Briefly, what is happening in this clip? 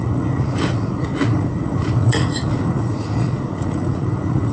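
A metal fork and spoon clinking and scraping against a ceramic plate during a meal.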